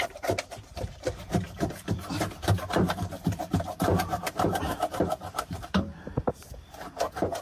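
Irregular knocks, slaps and rubbing as hands work at the gills of a halibut lying in a boat's aluminum fish hold, the fish and hands bumping against the hold. The loudest knocks come about three seconds in and twice near the end.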